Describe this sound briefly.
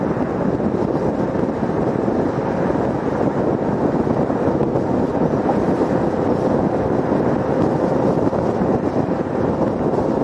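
Steady road noise of a car driving at highway speed on a freeway: tyres on the pavement and rushing wind, with no changes.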